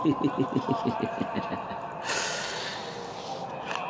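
A man laughing: a quick run of 'ha's that fades out over about a second and a half, followed about two seconds in by a short hiss.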